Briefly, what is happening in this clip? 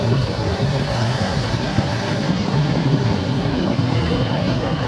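First ScotRail Class 156 Super Sprinter diesel multiple unit passing slowly at close range, its underfloor Cummins diesel engines running and its wheels rumbling over the track.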